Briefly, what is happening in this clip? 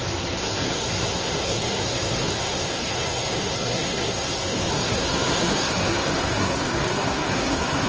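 Waterfall about 12 feet high.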